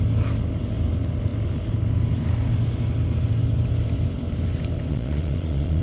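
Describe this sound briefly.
A steady low mechanical hum, like a motor or engine running at an even speed, with a few faint clicks over it.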